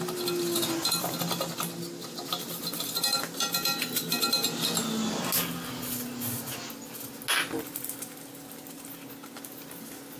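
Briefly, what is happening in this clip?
Metal hand tools and parts clinking and scraping against a car's rear wheel hub.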